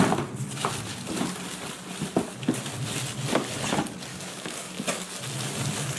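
Clear plastic bag around a new bicycle helmet being handled and pulled open: an irregular run of rustles and short crackles, with cardboard box flaps rustling.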